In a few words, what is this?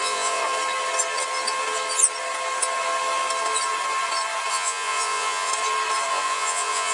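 straw scraping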